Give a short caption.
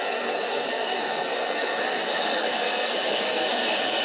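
Sound-fitted OO gauge Hornby Class 56 model locomotive running past, its slab megabass speaker playing a recorded Class 56 diesel engine sound.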